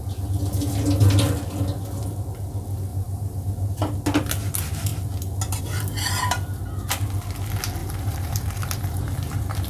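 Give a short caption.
Egg frying in a non-stick pan on a gas stove, sizzling, with clinks and knocks of the pan and utensils.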